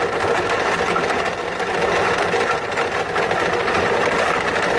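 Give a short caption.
Homemade jaw rock crusher running, driven by an electric motor through a belt and pulley: a steady motor hum under a constant rapid rattle of clicks and cracks from the cam-driven jaw working on gold-bearing quartz ore.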